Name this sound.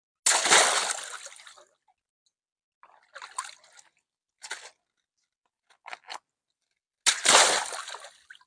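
water balloon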